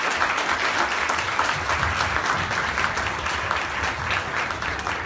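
Audience applauding: dense, continuous clapping from a large crowd, easing off slightly near the end.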